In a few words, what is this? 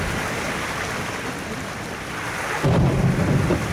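fireworks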